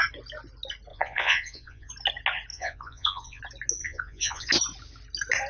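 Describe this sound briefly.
Shallow stream trickling and dripping over stones, a busy patter of small water sounds.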